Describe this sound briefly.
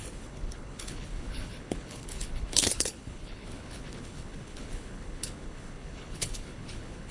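Dry leaf litter crunching and rustling as a person steps and handles things around a shelter, with four sharp cracks spread through.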